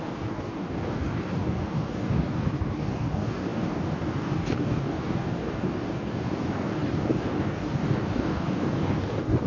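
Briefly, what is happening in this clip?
Sea surf breaking and washing over a rocky shore in a steady rush, with wind buffeting the microphone in a low rumble.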